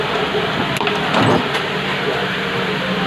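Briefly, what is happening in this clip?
Plastic spoons clicking and scraping against a plastic bowl a few times.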